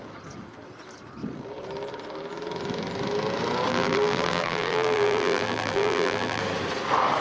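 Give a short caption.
Mercedes-Benz W124 saloon reversing hard across loose gravel.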